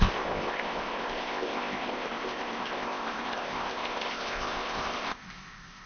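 A few footsteps on a dirt trail, then a shallow mountain creek running over rocks for about five seconds, which cuts off suddenly to a quiet outdoor background.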